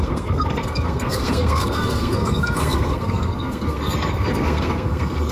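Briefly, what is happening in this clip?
Komatsu PC210LC-10 hydraulic crawler excavator travelling on its steel tracks. The diesel engine runs under load, with a steady run of clanks and clicks from the track links and undercarriage.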